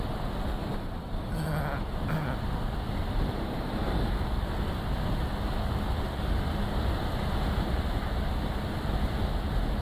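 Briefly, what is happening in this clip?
Honda CB650R motorcycle cruising at motorway speed: a steady rush of wind over the rider's camera microphone with road noise and the engine's drone underneath.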